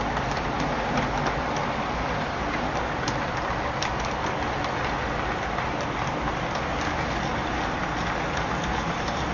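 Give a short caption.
HO scale model freight train rolling past on its track: a steady rolling rush of small wheels on the rails.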